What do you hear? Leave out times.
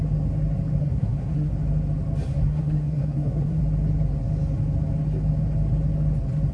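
Fishing boat's engine running steadily at trolling speed, a constant low hum with a few fainter steady higher tones over it.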